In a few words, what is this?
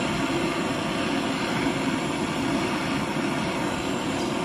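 brazing torch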